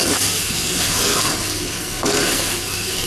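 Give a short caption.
Raw chicken pieces sizzling in hot oil in a pan as they are stirred and turned with a wooden spatula.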